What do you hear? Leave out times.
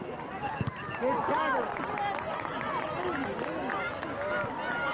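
Indistinct shouts and calls from players and sideline spectators at a youth soccer match, rising and falling, with no clear words.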